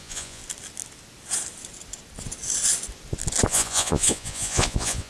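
Red fox cub investigating the trail camera right at the lens: irregular close scratching, rubbing and clicking against the camera housing, growing denser and louder in the second half before stopping.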